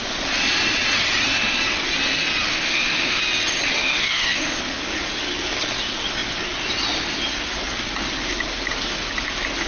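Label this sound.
toy drill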